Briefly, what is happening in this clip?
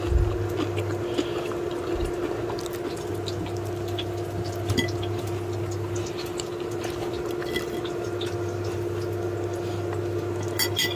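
A steady low hum throughout.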